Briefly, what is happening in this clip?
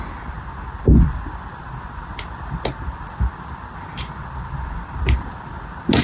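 Kinetic sand being cut and broken apart with scissors and a small blade, close-miked: an irregular string of crunchy snips and soft thuds.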